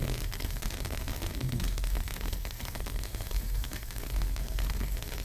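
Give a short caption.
Two handheld morning-glory sparklers burning with a steady fizzing hiss full of fine rapid crackle, over a low steady hum.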